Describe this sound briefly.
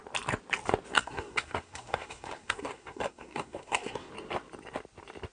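Close-miked mouth sounds of a person chewing shrimp rose pasta: a dense, irregular run of quick clicks and smacks that carries on without a break.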